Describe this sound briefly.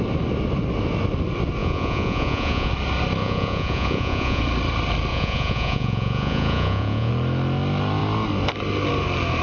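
A 1080cc Suzuki TL1000S V-twin motorcycle engine under hard acceleration, heard onboard.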